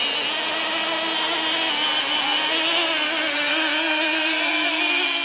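Radio-controlled model outboard racing boats running on the water, their small engines giving a steady high-pitched whine that wavers slightly in pitch as they circle before the start.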